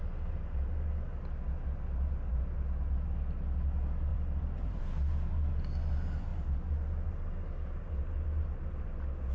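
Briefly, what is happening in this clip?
Volvo FH truck's diesel engine idling while the truck stands still, heard inside the cab: a steady low rumble.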